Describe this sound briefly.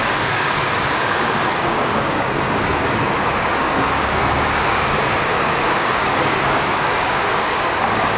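Thunderstorm rain and wind arriving.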